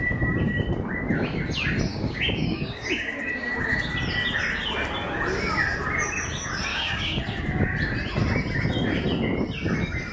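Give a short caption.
Caged white-rumped shamas (murai batu) singing against one another at a songbird contest: a dense jumble of overlapping whistles, chirps and trills, with a few held whistled notes, over a steady low background rumble.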